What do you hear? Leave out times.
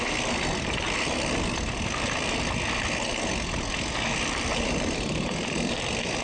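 Diamondback Atroz 3 mountain bike rolling fast down a dirt singletrack: steady tyre noise on dirt and gravel with frequent small rattles and knocks from the bike over bumps.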